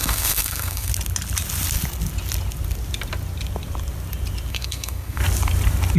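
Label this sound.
footsteps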